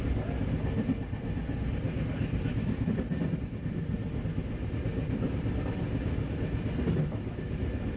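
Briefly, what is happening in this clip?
Running noise of an RER B electric train at speed, heard from inside the carriage: a steady low rumble of wheels on the rails, with a few sharp knocks along the way.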